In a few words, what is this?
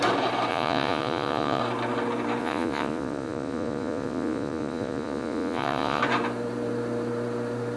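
drill press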